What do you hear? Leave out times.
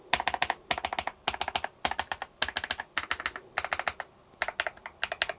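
Typing on a SKYLOONG GK104 Pro mechanical keyboard with KTT Rose Silver linear switches and Twilight keycaps: runs of rapid keystrokes broken by short pauses. The switches give a nice clunky sound, not too loud, with a little dampening.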